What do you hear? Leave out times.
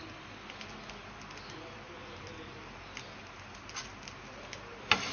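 Thin spring-roll sheet batter cooking on an oiled tawa: a faint steady sizzle with light crackles.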